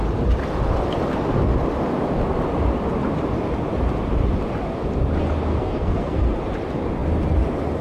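Ocean surf breaking and washing along a sandy shore, a steady rushing, with strong wind buffeting the microphone in low rumbling gusts.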